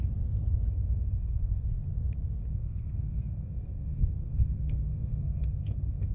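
Wind rumbling on a GoPro's built-in microphone, steady and low. A few faint light clicks come through as the metal quickshifter rod parts are turned and handled.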